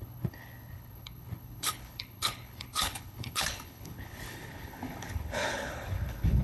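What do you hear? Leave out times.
The 90-degree spine of an Ontario SK5 Blackbird knife scraped down a small ferrocerium fire steel to throw sparks.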